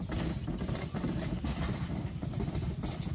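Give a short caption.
An engine running at a steady idle, slowly fading, with scattered knocks and clatter.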